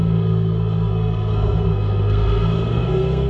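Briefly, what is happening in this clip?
Mini Stock dirt-track race car's four-cylinder engine running hard at speed, heard from inside the cockpit.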